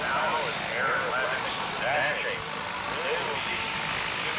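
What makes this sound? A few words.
aircraft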